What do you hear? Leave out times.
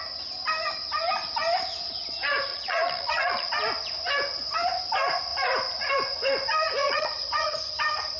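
Beagles baying on a rabbit's track.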